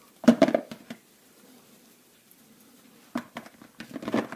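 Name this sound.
massage cups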